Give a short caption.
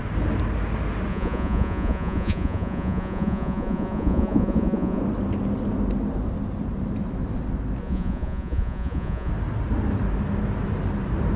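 Road traffic crossing a bridge: a steady rumble of passing vehicles that swells and fades, with a few faint clicks.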